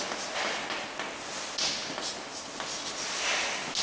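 Chalk writing faintly on a chalkboard: light scratching strokes with a few sharp taps of the chalk, the loudest about two seconds in.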